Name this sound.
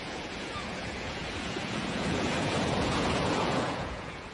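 ocean waves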